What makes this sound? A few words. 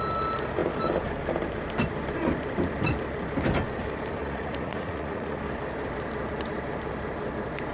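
reversing truck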